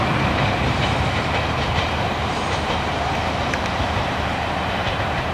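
Single-car JR Shikoku Kiha 32 diesel railcar running along the track: a steady low engine drone with a few light clicks of the wheels over rail joints, easing off slightly as the railcar moves away. No horn is sounded.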